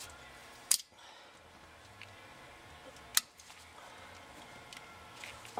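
Vise grips (locking pliers) being worked on a steel fuel line quick-disconnect tool: two sharp metallic clicks about two and a half seconds apart, with faint small clatters of metal on metal between them.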